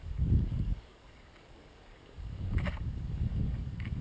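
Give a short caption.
Footsteps on a leaf-covered grassy trail and rustling as spruce branches brush past, in soft low thuds with a few sharp clicks.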